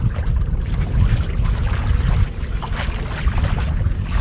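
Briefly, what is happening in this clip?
Water splashing and trickling around a small fishing boat, over a low uneven rumble of wind on the microphone.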